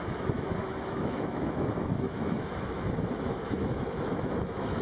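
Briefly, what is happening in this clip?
Diesel engines of wheel loaders working in a quarry, a steady mechanical noise as one loader digs into a gravel pile and another drives by.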